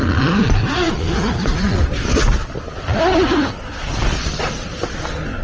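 Tent door zipper being opened, with the tent's fabric rustling, and one sharp click about two seconds in.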